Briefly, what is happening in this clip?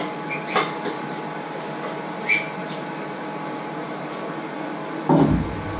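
Light clinks and taps of jars and containers being handled on a wooden kitchen counter over a steady room hum.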